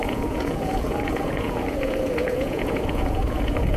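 Bicycle in motion: steady rumble of tyres and wind on the microphone, with scattered light clicks and rattles from the bike.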